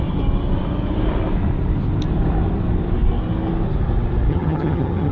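Autocross car's engine revving up and down through a coned course, its pitch rising and falling with the throttle.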